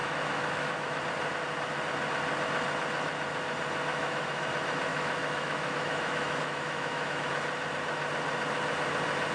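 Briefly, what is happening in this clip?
Dodge Ram 5500's 6.7-litre Cummins turbo-diesel idling steadily, powering the hydraulics of the Versalift aerial boom as it is operated. A constant hum with a steady whine over it.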